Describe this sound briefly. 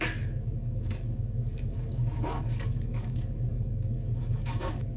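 Chef's knife cutting raw chicken on a thin plastic cutting mat: scattered taps and scrapes of the blade, with occasional sharper knocks. Later, spices are shaken into a glass bowl. A steady low hum runs underneath.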